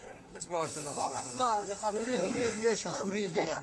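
Men's voices talking, not clearly addressed to the camera, with a steady hiss laid over them from about half a second in.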